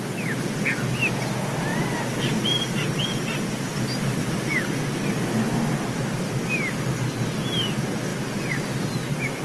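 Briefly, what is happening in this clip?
Outdoor ambience with birds chirping: about a dozen short, sliding chirps, scattered irregularly over a steady background hiss.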